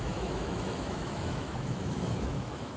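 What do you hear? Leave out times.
Gentle sea waves breaking and washing up a small sandy beach.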